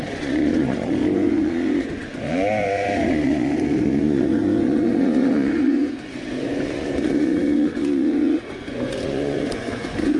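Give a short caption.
Close-up dirt bike engine on the trail, its pitch rising and falling over and over as the throttle is opened and closed, with a few sharp knocks along the way.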